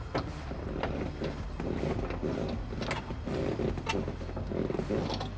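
Ignition key and lock cylinder clicking and scraping against metal as they are pushed and twisted into a new ignition switch: a string of small, irregular clicks over a low steady hum.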